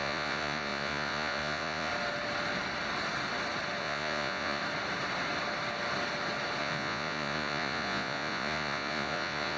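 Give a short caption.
Car wash dryer blowers running.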